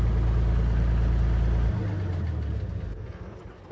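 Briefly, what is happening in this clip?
Tractor engine running loud and steady close by.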